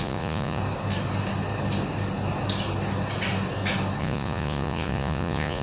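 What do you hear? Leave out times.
A steady, high-pitched insect trill over a low steady hum. Occasional faint clicks and taps come from eating by hand from a metal plate.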